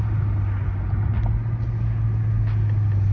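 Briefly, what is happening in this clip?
Engine and road noise of a BMW heard from inside the cabin while driving at low speed, a steady low drone.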